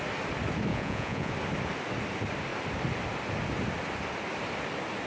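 Whitewater river rapids rushing steadily over a standing wave, with irregular gusts of wind buffeting the microphone.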